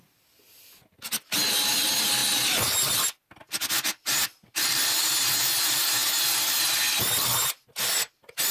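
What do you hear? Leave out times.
Electric drill running steadily as it bores holes through a 1/8-inch steel plate, in three long stretches with short bursts between, each cutting off suddenly.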